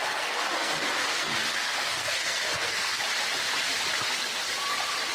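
Steady hiss of running or falling water, even throughout, with no distinct splashes or impacts.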